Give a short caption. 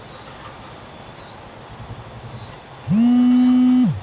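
Mobile phone on vibrate buzzing for an incoming call.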